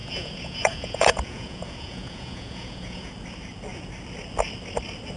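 A few sharp clicks and taps from a hand handling the action camera mounted at the swing's rope rigging, the loudest in the first second and a half and two faint ones near the end. Between them there is only a faint steady high hiss.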